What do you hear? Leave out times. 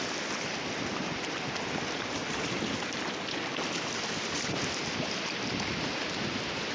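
Steady rushing hiss of moving water from a shallow beach stream and surf.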